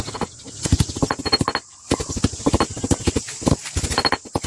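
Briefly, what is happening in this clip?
Stone pestle pounding Siamese cassia leaves in a stone mortar.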